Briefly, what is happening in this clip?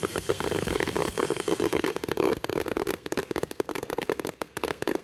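Fireworks display.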